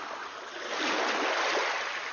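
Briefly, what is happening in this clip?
Moving water.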